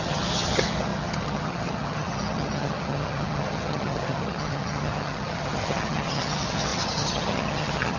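Pyroland Giga Smoke 300 white smoke flare burning on the ground, giving off a steady, even hiss as smoke pours from the canister.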